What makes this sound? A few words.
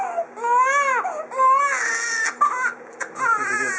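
baby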